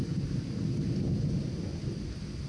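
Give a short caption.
Thunder from a thunderstorm rolling in one long, low rumble that swells and eases.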